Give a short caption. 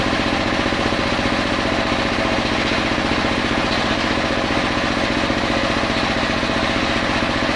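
Homemade engine-driven table circular saw ripping a coconut log lengthwise.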